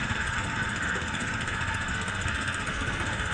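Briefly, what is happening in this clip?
A vehicle engine running steadily.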